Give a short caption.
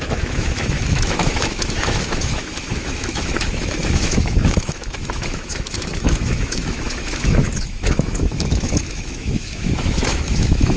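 Mountain bike riding fast down a dry dirt trail: a constant rattle and clatter of the bike with many small knocks as it goes over bumps, over tyre noise on dirt and wind rumbling on the microphone.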